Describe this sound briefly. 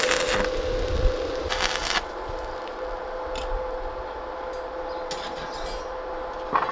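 Stick (arc) welding of steel rebar with a small inverter welder.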